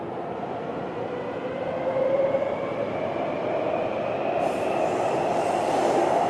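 Taipei Metro Songshan–Xindian line train running through a tunnel, heard from the front of the train: a steady rumble of wheels on rail with a whine that rises slowly in pitch as the noise grows louder. Extra hiss in the high range comes in about four and a half seconds in.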